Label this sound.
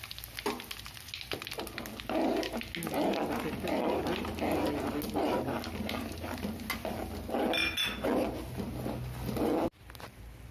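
spoon and pan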